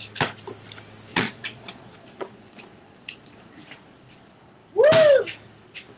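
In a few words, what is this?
basketball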